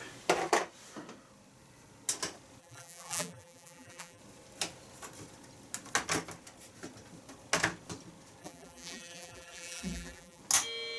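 Clicks and knocks of the BBC Micro Model B's keyboard and case being handled and seated. Near the end comes the computer's short two-part power-on beep: the machine has started up.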